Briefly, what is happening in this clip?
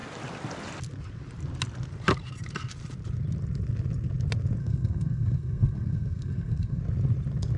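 Wood fire burning in a stone-and-clay kiln: scattered sharp crackles over a steady low rumble.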